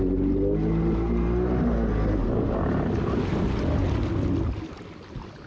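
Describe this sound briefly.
Jet ski engine running at speed on the water.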